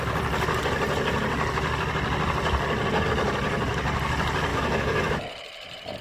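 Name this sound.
water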